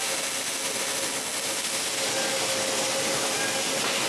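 Robotic arc-welding cell at work on a steel motorcycle frame: a steady hiss with a faint steady hum underneath.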